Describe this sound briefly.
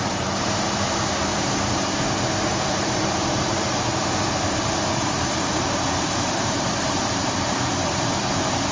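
CityCat 5000 compact street sweeper working, its engine and suction system running steadily with a strong high hiss over a lower drone, side brushes turning on the concrete.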